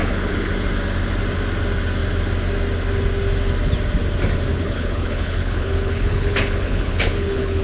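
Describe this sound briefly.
Diesel engines of a Volvo EC210B LR and a Hitachi ZX200 excavator running steadily with a low hum, broken by a few short knocks and clanks.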